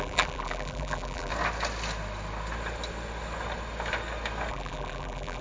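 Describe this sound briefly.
JCB 3DX backhoe loader's diesel engine running steadily while it digs and loads, with intermittent knocks and clatter from the bucket and the soil.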